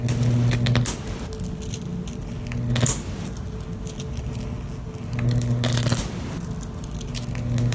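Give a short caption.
High-voltage arc of a homemade Jacob's ladder crackling and sizzling between two copper wires, fed by a MOSFET driver.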